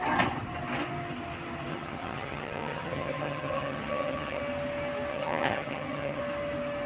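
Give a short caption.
Hydraulic truck tippler's pump unit whining steadily as the platform tilts a loaded truck. Its pitch sags slightly.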